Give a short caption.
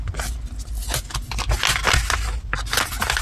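Paper rustling and crinkling as printed paper wrappers and memo sheets are handled, slid together and smoothed flat by hand. There are many small sharp taps and a few short pauses.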